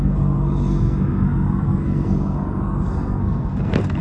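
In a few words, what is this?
motor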